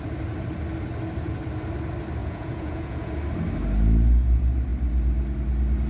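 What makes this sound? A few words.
diesel train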